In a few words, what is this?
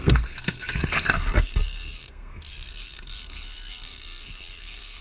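fish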